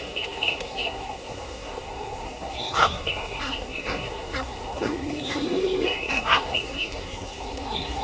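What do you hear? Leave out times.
Egyptian geese calling with short honks among a mix of high, rapid bird chirps, over a steady faint hum.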